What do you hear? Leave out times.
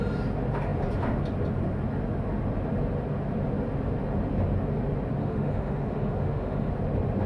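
Tram running on street track, heard from inside the driver's cab: a steady rumble of wheels on rail with a constant whine from the drive.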